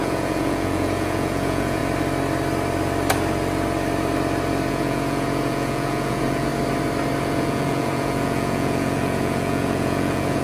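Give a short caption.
A motor running with a steady hum.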